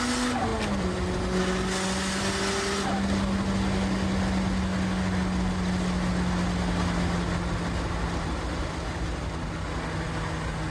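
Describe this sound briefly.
Toyota Celica GT4 ST205's turbocharged 2.0-litre four-cylinder heard from inside the cabin under hard acceleration.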